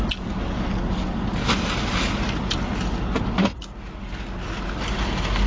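Steady low hum and rumble of a car cabin, with a few short clicks; the sound drops briefly about three and a half seconds in, then builds again.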